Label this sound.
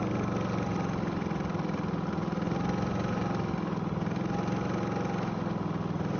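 generator engine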